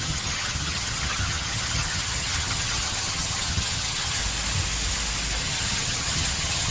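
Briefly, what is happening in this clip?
Fountain water splashing, a steady rushing hiss that grows gradually louder.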